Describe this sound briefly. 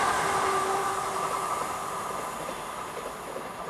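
GWR Hitachi intercity train passing through the station at speed.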